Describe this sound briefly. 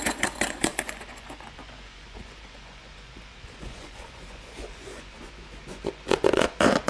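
Zipper of a hard fibre microphone case being worked by hand: several runs of rapid ticking from the zipper teeth and pull, with pauses between them.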